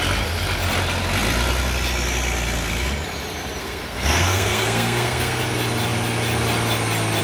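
Trial truck's engine labouring under load in deep mud, easing off briefly about three and a half seconds in, then revved up and held high for several seconds before dropping back near the end, with a faint high whine rising and falling above it.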